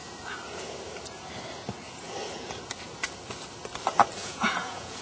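Scattered rustling and scraping of dry leaf litter and loose limestone, with a few sharper knocks, as a person crawls out through a narrow cave opening; the loudest knocks come about three and a half to four and a half seconds in.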